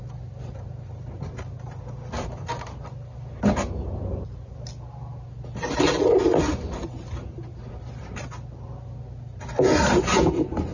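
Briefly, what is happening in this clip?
A cardboard egg case being handled and opened on a kitchen counter: scattered rubbing, scraping and knocking of cardboard.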